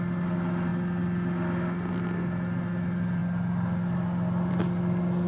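Steady low electrical hum with faint hiss, and a faint click near the end.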